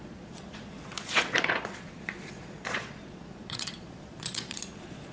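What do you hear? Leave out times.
Plastic Lego bricks and plates clicking and clattering as pieces are picked from a loose pile and pressed together. Scattered sharp clicks come in short clusters, with quiet gaps between.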